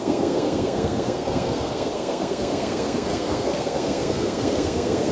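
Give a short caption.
Steady rushing surf on a sandy beach, slowly swelling and easing, mixed with wind on the microphone.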